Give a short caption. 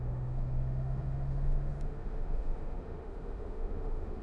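A 2009 Jeep Wrangler Unlimited's 2.8 CRD four-cylinder turbodiesel heard from inside the cabin while driving, with a steady engine drone over road and tyre rumble.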